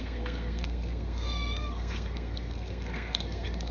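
A domestic cat meows once, about one and a half seconds in: a short call that rises slightly and then falls. Scattered faint clicks and a steady low hum run underneath.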